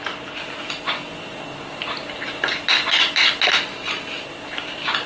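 A metal spoon clicking and scraping against a container as thick honey is spooned out, with a quick run of louder clicks about three seconds in.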